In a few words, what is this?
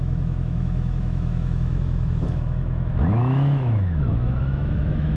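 motorcycle engine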